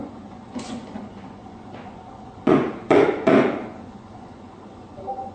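A few light clicks and knocks, then three hard knocks in quick succession about two and a half seconds in: a steamed-milk pitcher tapped on the countertop to settle the foam before pouring.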